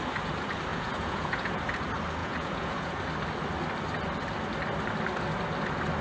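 Steady rain falling on window glass, an even hiss with individual drops ticking here and there.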